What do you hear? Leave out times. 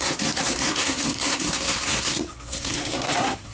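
Bread knife sawing back and forth through the crisp crust of a baked loaf on a wooden cutting board, in several bouts of quick strokes.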